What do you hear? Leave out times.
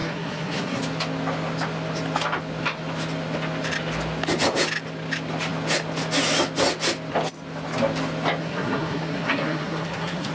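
Wooden torsion-box rib strips being handled and slotted together: scattered knocks and clatters of wood on wood.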